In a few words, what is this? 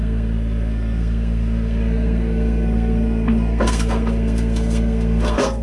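excavator engine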